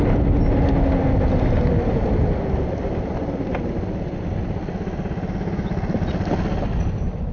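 Racing kart's two-stroke engine running slowly with a rapid low pulsing as the kart rolls along at low speed, slowly getting quieter toward the end.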